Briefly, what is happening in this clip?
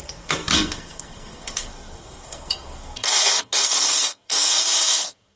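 Arçelik hand blender's chopper attachment running in four short pulses, chopping black grapes; each burst is even in level and cuts off abruptly. Before the pulses come scattered clicks and knocks as the blender is fitted onto the chopper bowl.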